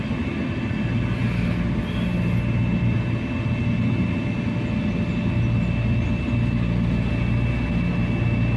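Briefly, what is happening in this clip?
An engine idling steadily, a low, even hum with a faint high whine over it.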